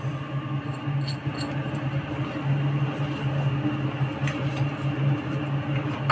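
Tomato-and-vegetable gravy simmering in a kadhai with a steady hiss over a low steady hum, while roasted vermicelli is tipped in and stirred with a wooden spatula: a few light scrapes and clicks, and a louder knock of the spatula against the pan about six seconds in.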